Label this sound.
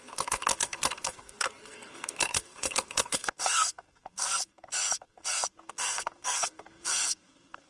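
power drill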